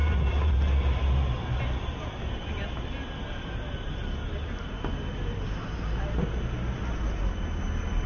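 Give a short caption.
A tram passing.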